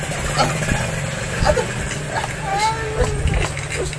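A steady low hum runs under a few brief voice sounds, the clearest a short gliding call about three seconds in.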